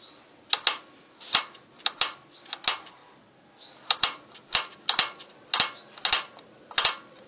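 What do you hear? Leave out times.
Sharp mechanical clicking from hand work on a motorcycle engine's opened top end, around the cam chain and sprockets.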